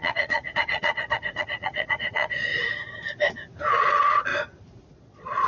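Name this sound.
panting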